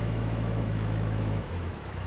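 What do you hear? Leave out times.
Narrowboat's diesel engine running at low revs as the boat manoeuvres.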